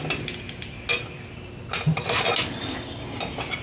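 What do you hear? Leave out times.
Light metallic clinks and ticks of steel head bolts being handled and set into the bolt holes of a Ford 352 FE cylinder head by hand.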